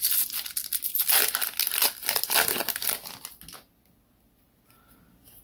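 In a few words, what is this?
foil wrapper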